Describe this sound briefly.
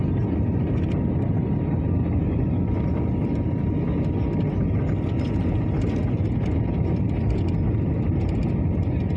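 Jet airliner cabin noise from a seat over the wing as the plane rolls along the ground: a steady, loud engine and rolling rumble with a faint high whine and small scattered clicks.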